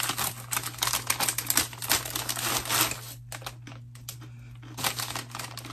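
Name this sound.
chips bag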